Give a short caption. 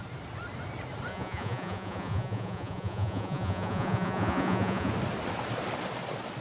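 Surf sound.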